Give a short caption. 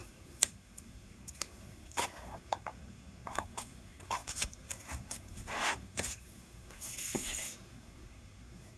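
Handling of a sticker sheet.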